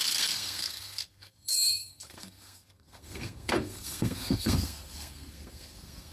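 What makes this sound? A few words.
impact wrench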